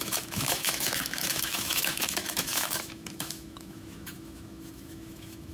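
Foil trading-card pack wrapper crinkling as it is torn open and handled, for about three seconds, then only faint rustles.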